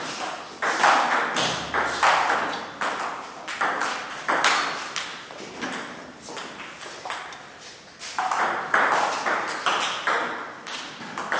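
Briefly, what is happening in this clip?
Table tennis rallies: the ball clicks back and forth off the players' bats and bounces on the Cornilleau 540 table in quick, irregular runs of sharp taps.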